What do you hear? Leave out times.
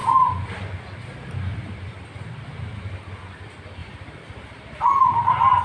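Zebra dove (perkutut) cooing.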